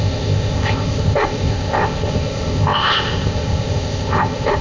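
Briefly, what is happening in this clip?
A flock of flamingos honking.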